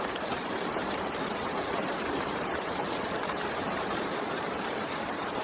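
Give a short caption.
Steady rainfall, an even hiss with no breaks or changes.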